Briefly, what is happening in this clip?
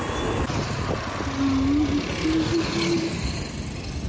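Road vehicle running, heard from on board: a steady rumble of engine and road noise.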